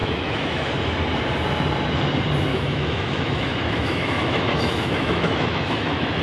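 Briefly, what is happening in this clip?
Intermodal container freight train's wagons rolling past, a steady rumble of steel wheels on rail with scattered sharp clicks from the wheels.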